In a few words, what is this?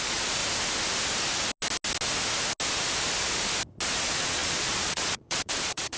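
static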